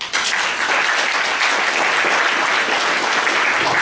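Audience applauding, starting just after the beginning and holding steady throughout.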